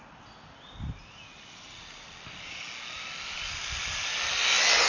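Electric RC truck running at speed: its motor whine and tyre rush grow louder and peak near the end as it passes close. There is a low thump about a second in.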